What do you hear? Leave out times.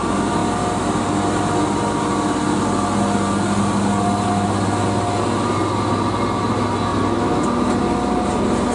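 UD Quester trucks' GH8E diesel engines running, heard in clips of several trucks one after another.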